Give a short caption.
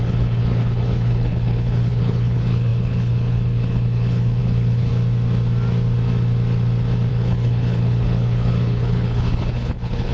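Motorboat engine running steadily at cruising speed, a constant low drone that does not change, with water rushing past the hull.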